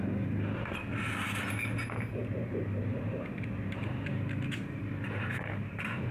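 Small metal clicks and a brief scrape as the metal parts of a PCP air-rifle box chamber and its trigger unit are handled during assembly, over a steady low hum.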